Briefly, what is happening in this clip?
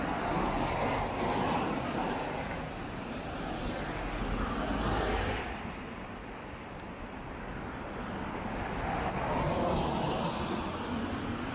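Road traffic.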